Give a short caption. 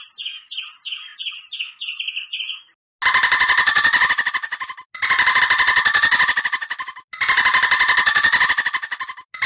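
A run of separate animal calls. First a squirrel chatters in fast, high chirps.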